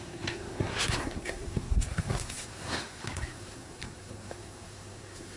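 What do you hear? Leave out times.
Handling noise.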